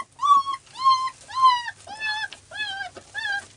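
Young puppy whining, a steady run of short high-pitched cries, each rising and falling, about two a second.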